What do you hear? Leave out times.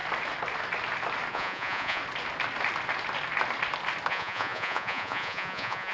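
Audience applauding.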